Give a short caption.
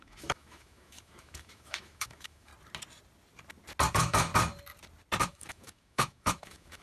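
A handheld router's motor whines at high speed.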